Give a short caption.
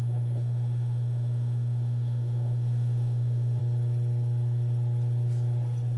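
Steady low electric hum with faint higher overtones from a sewing machine's motor running idle. No stitching is heard.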